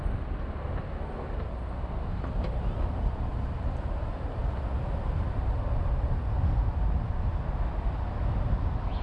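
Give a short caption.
Car driving on a city street: steady low rumble of tyres and engine.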